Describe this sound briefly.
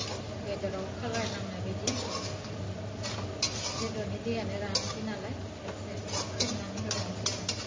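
A metal spatula stirring and scraping chicken in a black kadai over a gas flame, with frying sizzle and many sharp clinks against the pan.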